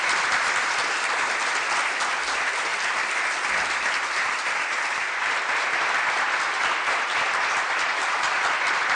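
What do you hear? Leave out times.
Large audience applauding.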